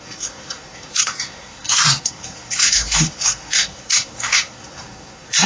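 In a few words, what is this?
computer mouse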